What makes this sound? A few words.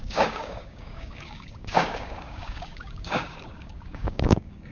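water splash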